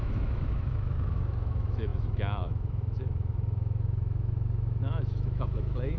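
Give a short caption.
Small motor scooter engine running steadily while riding, with wind and road noise on the microphone.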